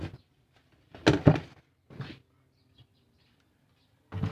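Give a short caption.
Knocks and thuds from the opened LED TV's plastic housing and parts being handled.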